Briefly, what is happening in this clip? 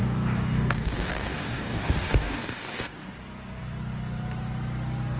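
A steady low hum.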